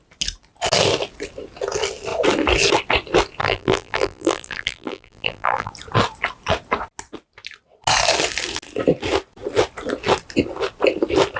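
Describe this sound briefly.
Close-miked crunchy chewing and biting of food.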